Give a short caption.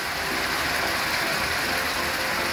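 Sauce and stir-fried vegetables sizzling steadily in a hot wok as sweet-and-sour sauce is poured in.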